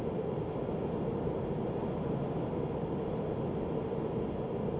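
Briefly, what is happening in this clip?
Steady road and engine noise inside a car's cabin cruising at about 100 km/h on a freeway, picked up by a windscreen dashcam.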